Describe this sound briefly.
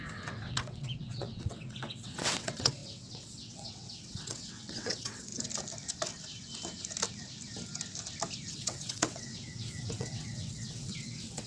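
Ducklings peeping in short chirps over a low steady rumble, with scattered clicks and taps of their feet and bills on the plastic tub.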